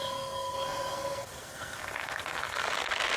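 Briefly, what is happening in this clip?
Horror film soundtrack: a steady held tone with a few short chirps.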